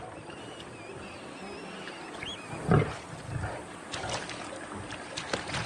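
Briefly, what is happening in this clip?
Young male lion snarling in four short, loud bursts, threat snarls aimed at crocodiles closing in on his kill.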